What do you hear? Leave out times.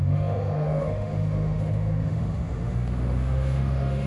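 Heavy excavator diesel engine revving under hydraulic load as it works to lift an overturned excavator.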